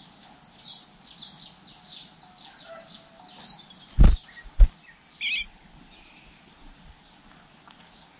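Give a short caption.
Cuckoo chick begging in its nest: many thin, high, short falling chirps in quick runs.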